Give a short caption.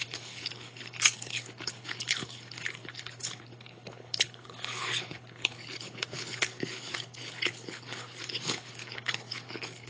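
Close-miked chewing and biting of cheesy bacon-wrapped filet steak and broccoli.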